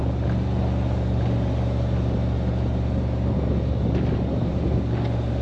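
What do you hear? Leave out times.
27-foot Baja powerboat's inboard engine running steadily under way, over a constant rush of wind and water past the hull.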